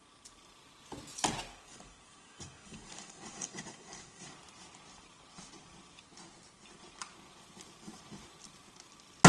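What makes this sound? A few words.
power driver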